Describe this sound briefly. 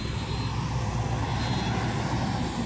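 A semi tractor-trailer passing close by on the highway.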